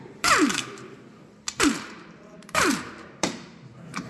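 Pneumatic wrench run in three short bursts about a second apart, each winding down with a falling whine, as it undoes the bolts of a manual gearbox's selector housing. A brief click comes near the end.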